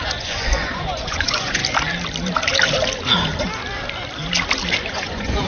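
Small waves of shallow sea water lapping and splashing around a person standing in the water, with short sharp splashes throughout. Indistinct voices of other people can be heard behind it.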